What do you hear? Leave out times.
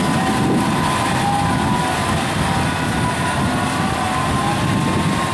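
John Deere 6140R tractor's diesel engine running hard under the load of a five-furrow Kverneland plough turning heavy wet soil.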